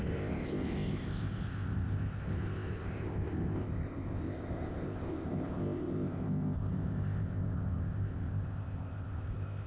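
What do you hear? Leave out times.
City buses and other traffic passing along a busy avenue, engines running as vehicles go by one after another, with steady road noise between.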